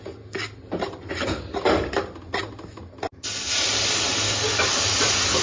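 A metal spatula scrapes and taps against a pan while stirring dry roasted ground dal and spices. About three and a half seconds in, water poured into the hot pan sets off a sudden, loud, steady hiss of sizzling and steam.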